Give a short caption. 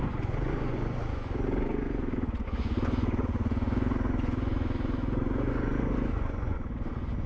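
Adventure motorcycle engine running as the bike rides slowly over a stony riverbed, its speed rising and falling, with stones knocking under the tyres.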